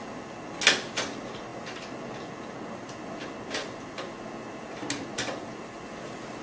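Flathead screwdriver tip clicking against a small plastic gear on the printer's metal side frame while the gear is pried off its shaft: a few scattered sharp ticks, the loudest about half a second in.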